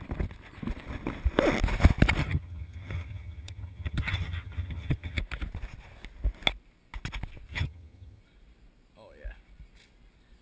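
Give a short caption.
Handling noise on the camera's own microphone: loud rubbing and knocking as the camera is pressed against and moved along the metal rail of the elephant seat.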